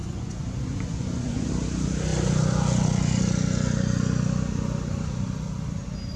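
A motor vehicle passing by: a low engine rumble that swells to its loudest about two and a half to three and a half seconds in, then fades back.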